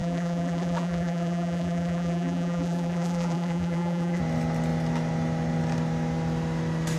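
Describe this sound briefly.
Steady mechanical hum of glassblowing studio equipment, a constant low drone with fainter tones above it.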